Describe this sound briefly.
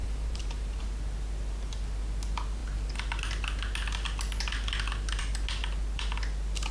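Computer keyboard typing, faint.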